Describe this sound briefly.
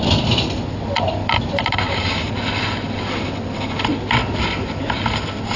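Pembroke Welsh corgi puppy bumping and scraping against the camera at close range: soft rustling.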